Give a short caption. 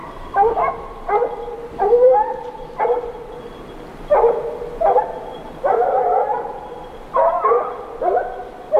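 A pack of hunting hounds baying on a bobcat's track.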